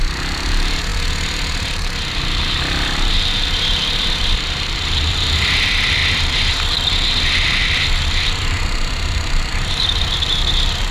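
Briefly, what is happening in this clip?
Kawasaki KLR dual-sport motorcycle's single-cylinder engine running steadily at riding speed on a gravel road, heard close from a camera mounted on the bike.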